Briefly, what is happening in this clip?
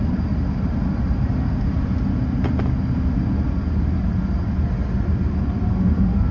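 Boeing 787-9 jet engines spooling up for takeoff, heard from inside the cabin.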